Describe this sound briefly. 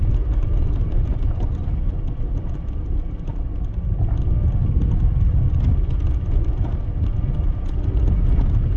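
Steady low rumble of wind on the microphone and movement along a brick-paved street, with many small rattles and clicks over it.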